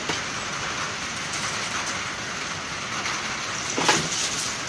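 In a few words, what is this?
rain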